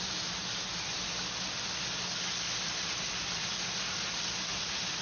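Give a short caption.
Keeper-run water mist spraying and falling like light rain, a steady hiss with a low steady hum underneath.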